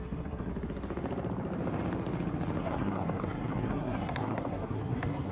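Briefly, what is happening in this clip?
Firefighting helicopter flying overhead, its rotor beating rapidly and steadily.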